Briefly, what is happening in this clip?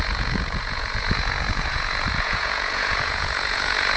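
60-class RC helicopter with an Airwolf scale body hovering low, its engine and rotors running steadily with a thin high tone over the noise.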